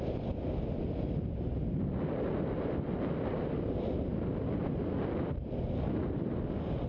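Loud, steady rumble of wind rushing over a body-mounted camera's microphone in flight under a speedglider wing.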